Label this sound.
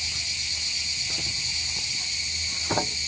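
hammering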